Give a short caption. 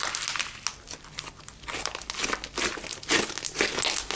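Glossy green slime being squeezed, stretched and folded by hand: a continuous run of small sticky clicks and crackles.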